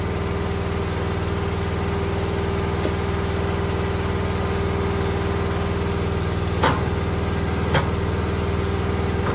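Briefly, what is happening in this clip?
Log splitter's small gas engine running at a steady speed.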